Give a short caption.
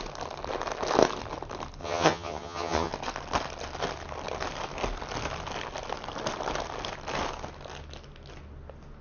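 Thin clear plastic bag crinkling and crackling as it is handled and pulled off a boxed bicycle light set.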